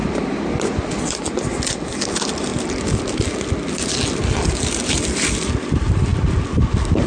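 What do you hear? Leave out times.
Plastic shrink-wrap being torn and crinkled off a sealed smartphone box, with scattered clicks and scrapes as hands handle the cardboard box.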